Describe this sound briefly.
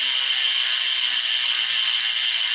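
Novatec Jetfly rear hub's freehub pawls clicking while the wheel coasts.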